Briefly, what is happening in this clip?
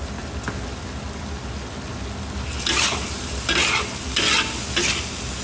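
Metal spatula scraping and tossing stir-fried salted mustard greens and meat in a wok, over a steady sizzle.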